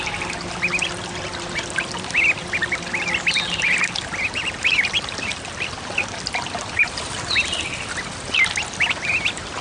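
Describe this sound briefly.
Ducklings peeping: many short, high cheeps, soft and repeated.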